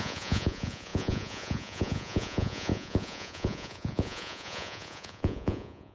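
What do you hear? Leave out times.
Fireworks going off.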